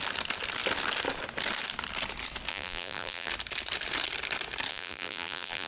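Clear plastic parts bag crinkling and rustling as gloved hands handle it: a continuous run of irregular small crackles.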